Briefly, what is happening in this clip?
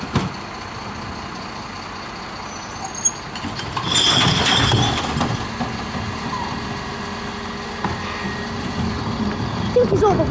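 Mercedes-Benz Econic bin lorry running while its Terberg OmniDEL lifts tip recycling bins, with repeated clunks and knocks over a steady engine hum.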